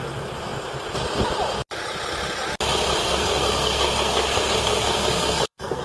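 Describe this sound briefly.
Ambulance engine idling with a steady low hum, with indistinct voices over it; the sound drops out briefly a few times.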